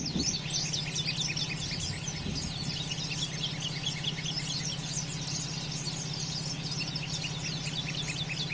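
Many small birds chirping and calling at once, a dense, continuous chorus of short high notes, over a steady low hum.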